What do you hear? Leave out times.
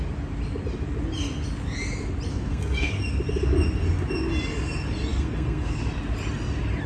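Birds chirping and calling in many short notes, with some lower gliding calls, over a steady low rumble.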